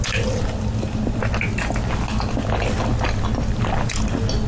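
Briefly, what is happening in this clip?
Close-miked chewing of fried chicken and raw onion: irregular crunches and wet mouth clicks over a low steady hum.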